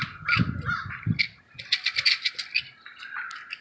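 Birds calling in a run of short repeated calls through the first second and a half. About two seconds in comes a brief cluster of sharp clicks, the loudest sound, as a toothpick container is handled.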